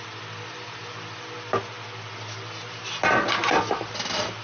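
Small hard objects being handled and set down on a tabletop: a single sharp knock about two seconds in, then a quick cluster of knocks and clatters followed by a brief rustle, over a low steady hum.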